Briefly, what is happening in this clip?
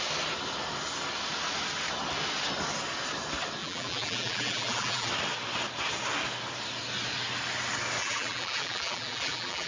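Shop-Vac wet/dry vacuum running, its hose nozzle sucking sanding dust off a wooden door: a steady loud rushing hiss.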